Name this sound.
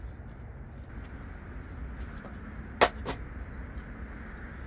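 camp table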